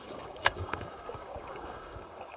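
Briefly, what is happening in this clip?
River water gurgling and lapping against a drifting boat, with a few sharp knocks.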